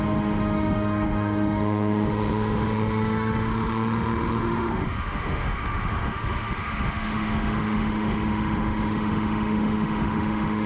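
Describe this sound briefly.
Mazda MX-5 NB's four-cylinder engine through a decat exhaust (catalytic converter removed), heard at the tailpipe while driving.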